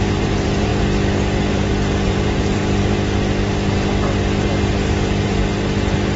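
Aquarium pump humming steadily, with a faint even hiss over it.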